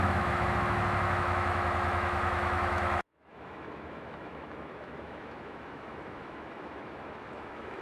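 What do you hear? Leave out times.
A motor engine running steadily and loudly.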